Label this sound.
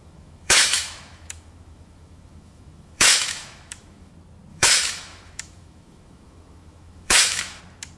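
air pistol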